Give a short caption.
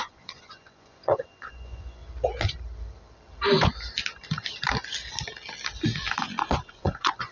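Cardboard chip boxes and their inner packaging being handled and opened by hand: scattered clicks and taps of card.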